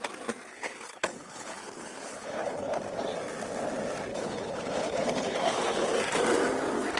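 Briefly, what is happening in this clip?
Skateboard wheels rolling over rough asphalt and concrete, a steady grinding noise that swells and fades. Several sharp clacks of the board hitting the ground break through it.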